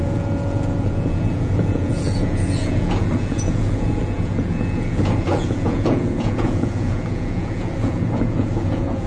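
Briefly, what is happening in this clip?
Sumitomo 490 excavator's diesel engine running steadily under digging load, heard inside the cab.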